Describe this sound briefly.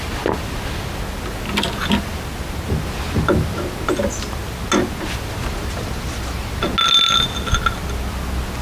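Steel handle of an Emerson hydraulic jack knocking and clicking against the jack's metal body.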